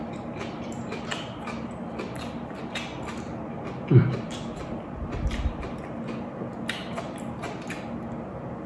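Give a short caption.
A person eating with his bare hands, with quiet chewing, mouth clicks and small scattered clicks of fingers working food on a stone plate.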